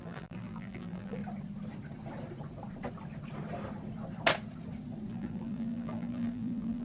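Plastic casing of a small flat-screen TV clicking as it is handled and prised at, with a sharp snap about four seconds in, over a steady low hum.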